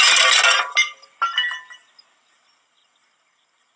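Ceramic pots smashing on stone paving: a loud crash with shards clattering for about a second, then a few pieces clinking as they settle.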